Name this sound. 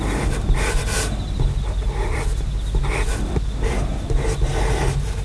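dip pen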